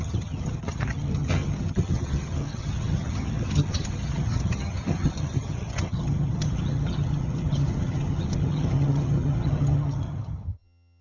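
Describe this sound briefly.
Western red oak logs burning in an open grill firebox, crackling and popping now and then over a steady low rumble.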